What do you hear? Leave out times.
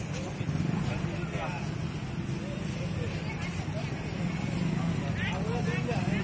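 Several people talking in snatches over a steady low rumble.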